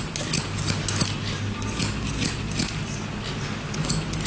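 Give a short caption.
Barber's steel scissors snipping through beard hair close up.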